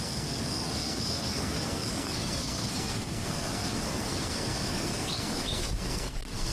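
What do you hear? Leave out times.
A swollen, fast-flowing river rushing loudly over rocks, running high and muddy after a night of heavy rain. Above it runs a steady high pulsing chirr, typical of insects, with a few faint bird chirps.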